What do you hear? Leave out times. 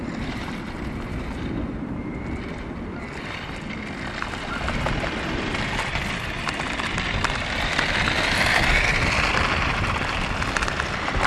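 A toy RC car's small electric motor whining and its plastic wheels rattling over coarse tarmac, with wind on the microphone.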